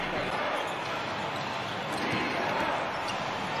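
Steady arena noise during a basketball game, with murmur from a small crowd and sounds from the court.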